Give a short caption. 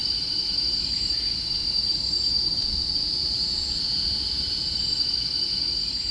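Insects keep up a steady, high-pitched drone.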